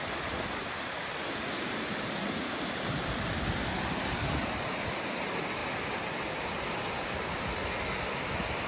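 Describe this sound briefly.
Ocean surf washing steadily.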